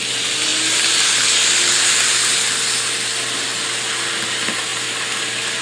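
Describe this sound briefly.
N scale model trains running on the track.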